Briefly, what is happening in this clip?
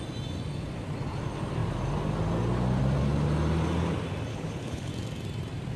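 Busy street traffic on a wet road: motorbike and car engines running steadily.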